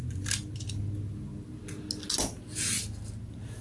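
Small, light clicks from a precision screwdriver and the handling of a smartphone's opened metal frame. One sharp tap comes about two and a half seconds in, followed by a brief scrape.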